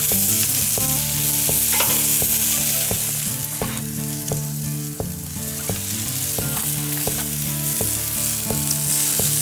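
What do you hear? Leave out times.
Bacon-wrapped venison burger dogs sizzling and hissing on a hot grill, with fat dripping into the flames and many small pops and crackles.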